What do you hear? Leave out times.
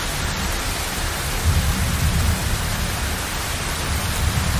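Thunderstorm.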